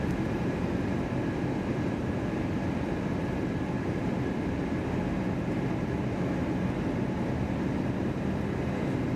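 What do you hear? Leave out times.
Steady cabin noise inside an Airbus A321-200 on descent.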